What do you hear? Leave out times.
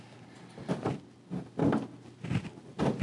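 Short plastic clicks and knocks, about six spread irregularly, from a flat-screen TV's plastic back cover being pried and pressed loose, its snap-in retaining clips letting go.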